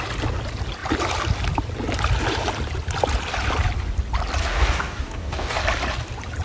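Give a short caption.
Shallow lake water gently lapping and splashing around a person wading, under a steady low rumble of wind on the microphone.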